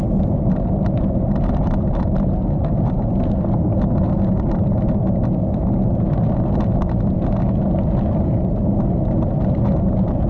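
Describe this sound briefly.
Steady rolling noise of a bicycle ridden on a hardpack gravel trail, with wind buffeting the microphone and frequent small clicks and rattles from the tyres and bike.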